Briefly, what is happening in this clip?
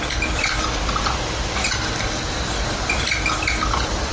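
Felt-tip marker squeaking on a whiteboard in short irregular runs of high squeaks as it draws, over a steady low hum.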